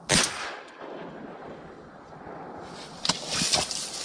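A single shotgun shot about a third of a second in, sharp and loud with a short ring-out, from a Winchester SX4 semi-automatic shotgun fired at ducks. Lighter knocks and rustling follow from about three seconds in.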